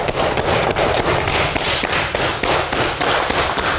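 Cupped hands slapping a leg through trousers in quick, even succession, several firm pats a second, a qigong cupping self-massage working slowly up from the ankle.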